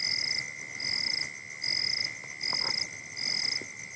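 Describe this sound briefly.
Night insects calling.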